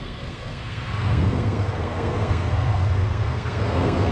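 Shinkansen bullet train pulling into the station platform. Its low rumble and rushing noise swell about a second in as the cars come alongside, then hold steady as it slows to stop.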